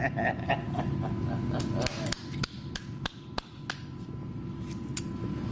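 Sharp metallic taps and clicks on a small steel plate worked with a pliers-wrench, about three a second for a couple of seconds, then one more near the end.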